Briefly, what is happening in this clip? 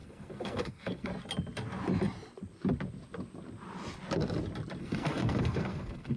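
Irregular knocks and bumps of a plastic kayak hull and paddle being handled as the paddler shifts in the seat.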